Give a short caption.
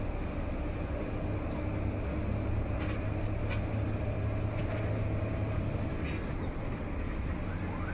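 Steady low rumble of engine and road noise inside a large vehicle cruising on a highway.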